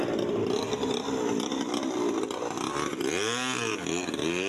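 TD40 two-stroke grass-cutter engine driving a small model boat, running at high revs with a steady buzz. About three seconds in its pitch dips and then climbs again as the boat is set on the water and speeds off.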